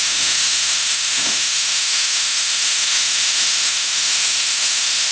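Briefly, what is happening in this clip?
Sliced pork and Japanese green onion sizzling steadily in hot oil in a frying pan, with a couple of faint taps as chopsticks turn the meat.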